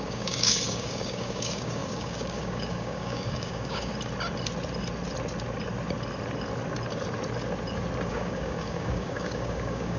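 Dry basmati rice being poured from a bowl into a pot of chicken broth: a short rushing pour about half a second in, then soft pattering and ticks of falling grains over a steady low hum.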